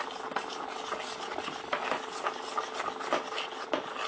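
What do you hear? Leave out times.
A spoon stirring thick coating batter in a plastic bowl: a steady scraping and rubbing with many small clicks as it knocks the sides. A faint steady hum lies underneath.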